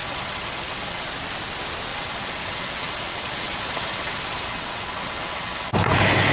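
Insect trilling steadily: a high, fast-pulsing chirp that stops about four and a half seconds in and returns briefly. Near the end a sudden sharp click and louder noise cut in.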